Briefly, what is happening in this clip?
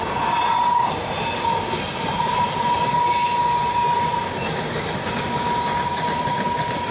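Empty coal hopper cars of a Norfolk Southern freight rolling past, with steady wheel-on-rail noise.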